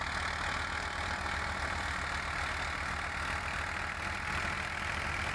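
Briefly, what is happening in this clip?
Massey Ferguson 240 tractor's three-cylinder diesel running steadily under load, belt-driving a wheat thresher that adds a continuous rushing rattle.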